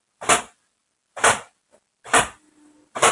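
A towel slapping down onto long wet hair, swung over the head again and again in a steady rhythm: five sharp whacks a little under a second apart.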